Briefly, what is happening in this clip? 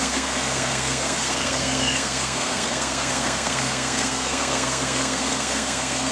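Small waterfall pouring steadily into a pool, a continuous even rush of falling and splashing water.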